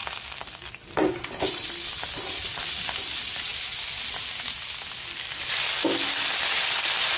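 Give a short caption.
Chicken-breast cubes sizzling in hot oil in a cast-iron skillet.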